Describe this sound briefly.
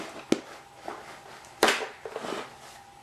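Hard plastic housing pieces of a Back2Life machine clicking and knocking irregularly as they are worked loose by hand, with a faint steady hum underneath.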